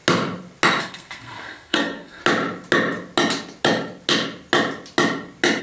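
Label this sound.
hammer on stone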